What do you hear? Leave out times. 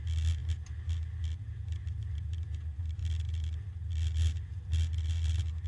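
Porsche 924 race car's four-cylinder engine running at low revs as the car rolls slowly, heard inside the stripped cabin.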